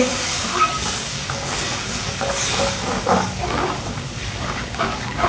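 Tomato and spice masala, thinned with a little water, sizzling with a steady hiss in an aluminium karahi while a metal ladle stirs it, with light scrapes of the ladle against the pan.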